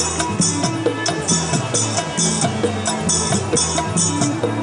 Khuekkhak, Takua Pa District, Phang-nga, Thailand - Great live band at Sarojin with dancers
binaural recording with Olympus